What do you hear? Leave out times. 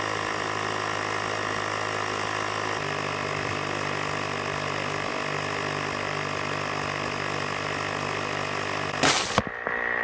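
Steady motorised hum, most likely an air pump pressurising a water rocket while bubbles rise through the water in the bottle.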